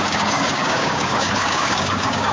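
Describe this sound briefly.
Hydraulic two-shaft shredder running and breaking up scrap aluminum engine blocks. It is loud and steady throughout: a constant clatter of metal breaking over a low machine drone.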